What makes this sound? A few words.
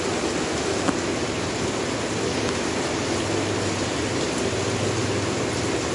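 room tone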